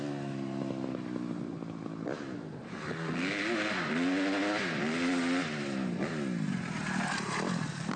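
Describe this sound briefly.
Motocross dirt bike engines revving hard under acceleration, the engine note climbing in rising sweeps again and again, with abrupt changes in loudness between passes.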